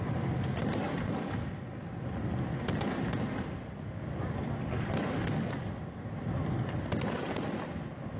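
Daytime fireworks: aerial smoke shells bursting with sharp bangs, mostly in close pairs about every two seconds, over a continuous dense rumble and crackle of launches and reports.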